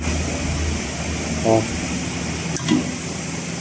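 A steady low machinery hum with no stitching rhythm, broken by a short spoken "oh" about one and a half seconds in and a light click near three seconds.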